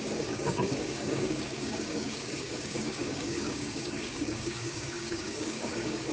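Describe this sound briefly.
Bathroom sink tap running steadily, with two sharp knocks.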